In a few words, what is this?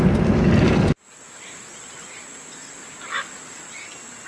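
bird ambience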